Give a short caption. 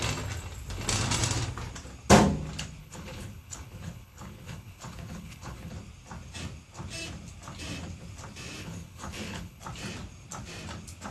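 Long-handled hydraulic floor jack being worked under the rear of a Chevy S10 pickup as it is let down onto new lowering blocks: a steady run of small metallic clicks and creaks.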